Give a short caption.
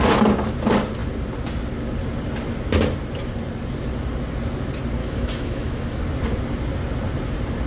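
A steady mechanical hum with a faint low tone held throughout.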